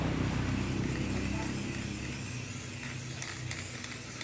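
Aerosol spray-paint can hissing steadily as paint is sprayed onto a metal machine frame. A low hum underneath stops about halfway.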